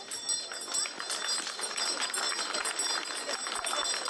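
Small handbell rung continuously, a steady high jingling ringing over crowd noise: the ceremonial first bell of the school year.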